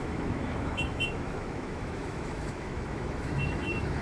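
Steady rumble of road traffic, with short high-pitched double beeps about half a second in and again near three and a half seconds in.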